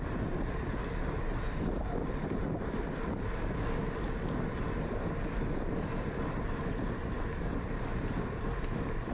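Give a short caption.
Bicycle ridden along a paved path: wind buffeting the microphone, with a steady hum from the moving bike and a few faint clicks.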